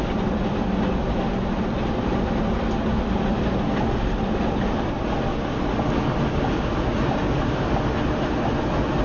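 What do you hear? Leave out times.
Scania bus running at highway speed, heard from inside the cab: a steady engine drone with road and wind noise.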